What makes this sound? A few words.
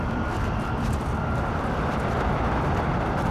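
engine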